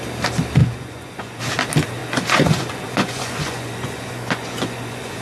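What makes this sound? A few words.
cat paws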